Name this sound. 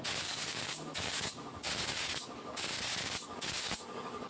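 motorcycle engine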